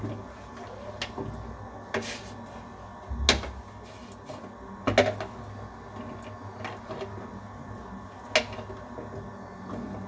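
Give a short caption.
Boiled potato cubes being patted dry with a cloth on a plastic plate: soft rubbing with irregular sharp clicks and knocks from the handling.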